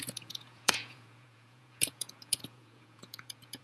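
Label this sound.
computer keyboard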